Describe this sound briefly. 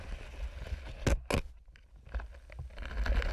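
Handling noise of a GoPro in its underwater housing: irregular low rumbling and scraping bursts as the camera knocks and shifts among seaweed.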